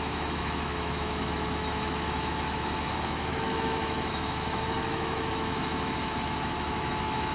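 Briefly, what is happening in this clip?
Heavy diesel earthmoving machinery running steadily.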